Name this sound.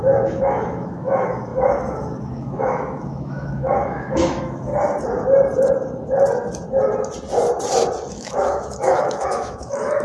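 dog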